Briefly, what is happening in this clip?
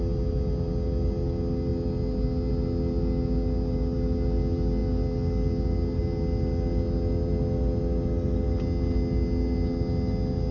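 Rolls-Royce BR715 turbofan of a Boeing 717 at takeoff thrust during the takeoff run and climb-out, heard inside the cabin right beside the rear-mounted engine. It is a steady, loud drone: a deep rumble under several steady tones, one of them a high whine.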